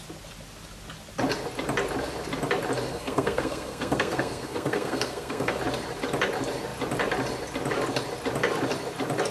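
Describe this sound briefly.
Home electric sewing machine stitching, with a free-motion quilting foot that hops with each stitch: a steady run of even ticks over the motor's hum.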